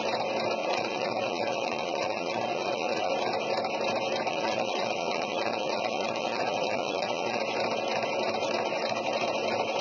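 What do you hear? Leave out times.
Electric sewing machine running steadily without a pause, stitching lines of topstitching around a quilted fabric hat brim.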